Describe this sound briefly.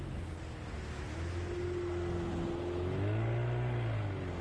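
Two-stroke 20 hp Evinrude outboard on a small hydroplane, with water rushing along the hull. The engine is throttled back from speed and runs at part throttle, its pitch rising and wavering.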